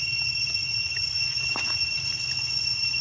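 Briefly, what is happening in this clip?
A steady, high-pitched drone of insects (an outdoor insect chorus) over a low hum.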